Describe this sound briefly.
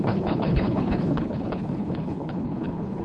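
A dense, layered soundscape collage.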